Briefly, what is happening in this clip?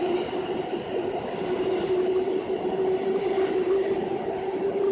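R160A New York City subway train pulling out of the station.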